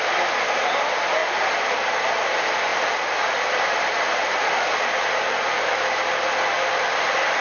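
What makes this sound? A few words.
car engine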